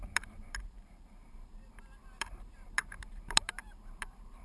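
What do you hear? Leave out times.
Water sloshing and splashing around a kitesurfer standing in shallow water, with a low wind rumble on the action camera's microphone.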